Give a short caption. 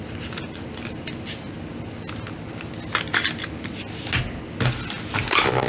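Foil wrappers of Panini Select UFC trading-card packs being torn open and crinkled, with cards handled, in short scattered bursts of rustling and tearing.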